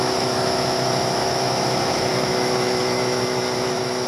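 Power tool running steadily with a high whine, easing slightly in level near the end.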